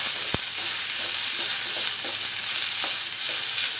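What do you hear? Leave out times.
Onions, green chillies and garlic sizzling in hot oil in a kadai while a metal spatula stirs them. The spatula scrapes and knocks against the pan.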